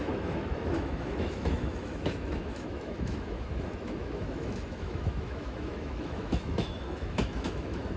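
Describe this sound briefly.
Passenger coaches of a steam-hauled train running along the track, a steady rumble with clattering from the wheels and rail joints.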